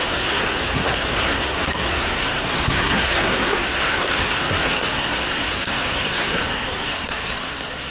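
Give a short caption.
Wood campfire burning: a steady hiss with crackling and a handful of sharp pops.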